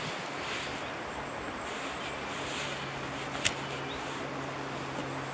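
Steady outdoor background noise with a low, steady hum under it, and a single sharp click a little over halfway through.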